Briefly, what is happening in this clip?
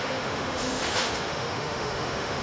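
Matrix vertical form-fill-seal bagging machine running a bag-in-bag filter-pack cycle.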